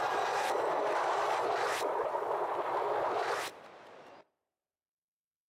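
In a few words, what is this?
noise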